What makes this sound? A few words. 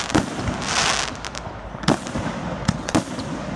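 fireworks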